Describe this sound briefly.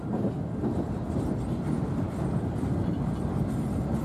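Freight train of boxcars rolling steadily past up close: a loud, continuous rumble with the clickety-clack of steel wheels over the rail joints.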